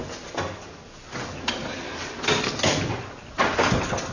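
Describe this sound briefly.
Metal tool chest drawer being handled, its steel sockets and ratchets clattering and clicking in the tray.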